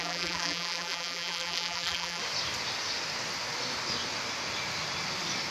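Steady outdoor ambience: an even high hiss with a few faint, short high chirps about one to two seconds in.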